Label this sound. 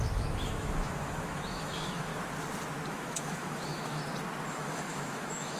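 bird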